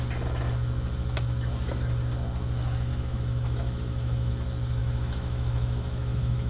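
Steady low hum of room tone, with a few faint clicks and rustles.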